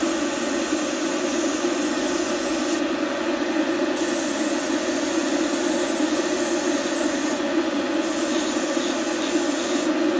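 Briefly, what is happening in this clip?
A small electric motor running steadily at an even pitch, unchanging throughout.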